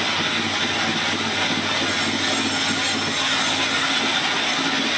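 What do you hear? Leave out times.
Industrial band saw running steadily as logs are pushed through it.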